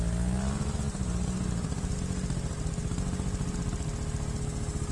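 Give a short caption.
Trials motorcycle engine revving up and down as the bike climbs a rocky trail, heard close from on the bike.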